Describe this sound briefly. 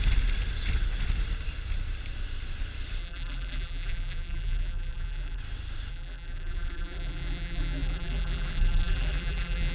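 Honda Dio scooter running on the move, its engine hum mixed with wind and road noise.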